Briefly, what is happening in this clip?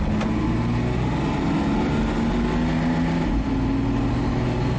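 1965 Mercedes-Benz 230SL's straight-six engine, heard from inside the car, pulling away with its note rising through the automatic's gears.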